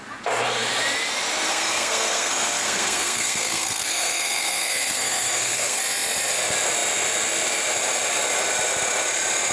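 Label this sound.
chop saw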